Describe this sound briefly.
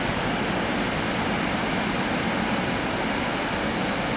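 EP07 electric locomotive standing at a platform with its cooling blowers running, a steady whooshing drone that neither rises nor falls.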